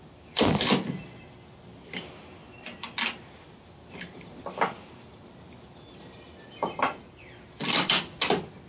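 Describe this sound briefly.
Weatherby Vanguard bolt-action rifle being reloaded.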